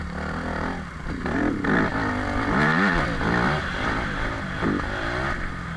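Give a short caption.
Small off-road motorcycle engine revving up and falling back again and again, with short knocks and rattles from riding over rough ground.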